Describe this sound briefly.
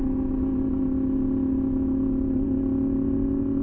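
Yamaha R1M superbike's crossplane inline-four engine, heard from on the bike. It runs at low speed with a low, uneven note.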